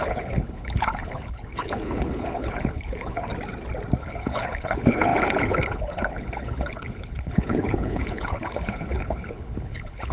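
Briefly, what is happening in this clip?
Muffled water noise heard underwater as a snorkeller swims.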